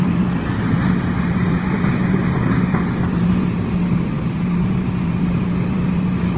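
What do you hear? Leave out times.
Diesel engines of a Sumitomo SH210 hydraulic excavator and a ten-wheel dump truck running loudly.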